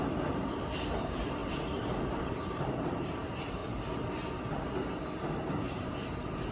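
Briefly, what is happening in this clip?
New York City Subway R160 trains running through the station: a steady rumble of steel wheels on rail, with repeated clicks as the wheels cross rail joints.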